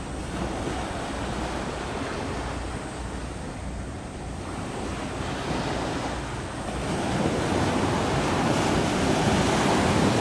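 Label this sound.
waves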